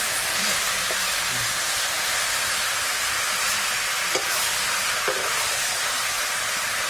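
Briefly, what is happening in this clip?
Pork pieces frying in a hot iron wok over a wood fire: a steady sizzle, with a few light knocks as the ladle stirs.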